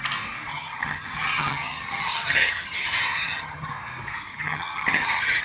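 Lake water splashing and sloshing against a sailing canoe's hull and the waterproof camera housing just above the waterline, in irregular crackling bursts over a low rumble.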